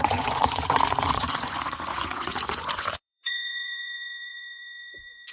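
Liquid pouring, with a faint pitch that rises slightly as it goes, stopping abruptly about three seconds in. A bright bell-like ding follows and rings out, fading over about two seconds.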